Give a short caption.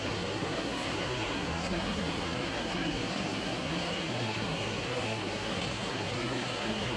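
Steady rushing of water from a river weir, with a low hum that comes and goes underneath.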